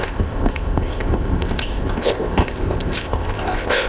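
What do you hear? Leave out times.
Close-up chewing and biting of a soft sticky-rice cake with a cheese filling, heard as many small, irregular mouth clicks.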